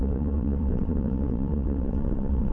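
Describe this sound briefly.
Loud, steady wind rumble on the microphone of a camera mounted on a road bike ridden in a race pack at close to 30 mph.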